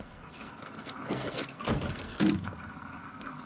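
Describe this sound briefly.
Flies buzzing in the background, broken by several sharp knocks and clatters.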